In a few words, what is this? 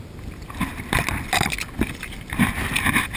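wind and handling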